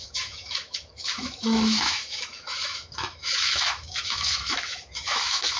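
Sheets of paper being handled and shuffled: quick, irregular scratchy rustles. A brief voiced hum comes about two seconds in.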